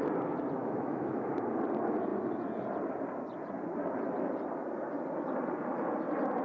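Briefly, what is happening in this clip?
Jet engines of a formation of twin-engine fighter jets flying over: a steady, rumbling roar with some crackle.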